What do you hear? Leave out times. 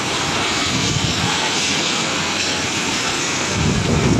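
Typhoon wind and heavy rain: a steady rushing noise of wind-driven rain.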